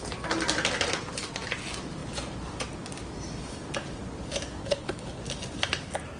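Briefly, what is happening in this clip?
Small clicks, taps and paper rustles against a plastic measuring jug as a starter sachet is emptied into the milk.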